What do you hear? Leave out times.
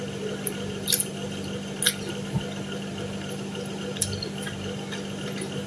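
Soft eating sounds of someone chewing and handling a slice of pizza: a few sharp mouth clicks.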